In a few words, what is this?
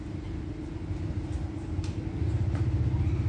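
rumble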